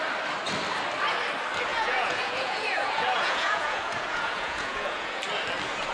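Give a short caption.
Basketballs being dribbled on a hardwood gym floor, scattered irregular bounces heard faintly over a steady murmur of crowd voices in a large gym.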